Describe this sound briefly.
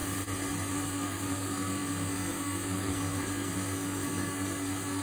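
4-inch belt sander, driven by an 8-inch 1 hp bench grinder, running steadily while the dust extractor draws air.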